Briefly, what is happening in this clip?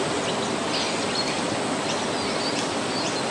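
Shallow forest stream flowing steadily over rocks.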